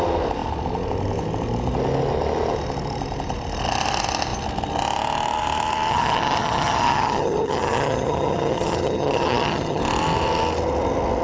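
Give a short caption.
Small gas engine of a stand-up motor scooter running under way, its pitch rising and falling as the throttle is worked.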